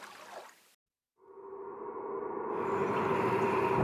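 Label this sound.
soundtrack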